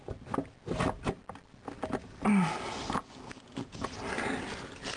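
Clinks, knocks and scrapes of metal parts being handled inside a 4L80E automatic transmission case as a gloved hand works the center support loose, with a short breathy vocal sound about halfway through.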